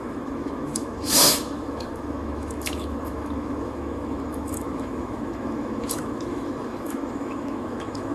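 A person chewing wet food: giant freshwater prawn with curry instant noodles. There is one louder noisy burst about one and a half seconds in and small clicks scattered throughout.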